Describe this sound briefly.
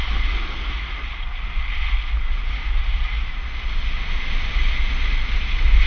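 Snowboard sliding and carving on hard-packed groomed snow.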